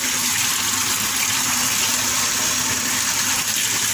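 Water pouring from the inlet of a top-loading washing machine into its drum, a steady gush as the tub fills at the start of a test wash.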